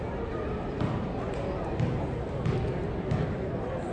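A basketball bouncing a few times on the hardwood gym floor as the shooter sets up a free throw, over the murmur of crowd voices.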